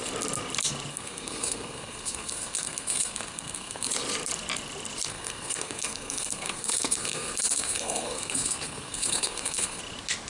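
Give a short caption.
Fingers pulling apart crispy breaded fried food, close to the microphone: many small irregular crackles and tearing sounds.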